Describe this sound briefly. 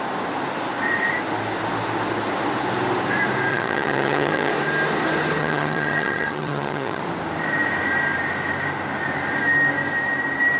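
Two steady high-pitched tones sounding together, used as a sound-energy treatment.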